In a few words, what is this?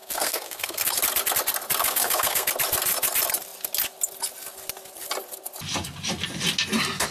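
ratchet wrench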